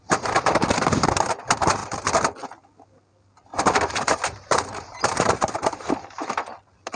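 A white dove's wings flapping hard against wire mesh as it struggles while being caught by hand: rapid clattering wingbeats in two long bouts with a short pause between.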